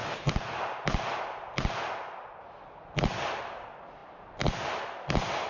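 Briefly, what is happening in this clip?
Glock pistol fired from a Micro Conversion Kit carbine chassis.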